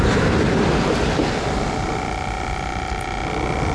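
Wind buffeting the microphone, a loud low rumble throughout. About one and a half seconds in, a steady mechanical hum with a few held tones sets in and runs on under it.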